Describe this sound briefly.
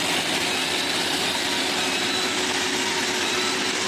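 Full-feed combine harvester running steadily while harvesting paddy: a dense, unbroken mechanical din of engine and threshing machinery.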